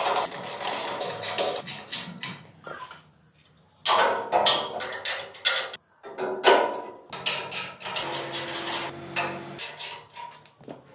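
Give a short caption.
Metal clanks and rattles of an engine and an exhaust muffler being handled and fitted into a steel-tube frame.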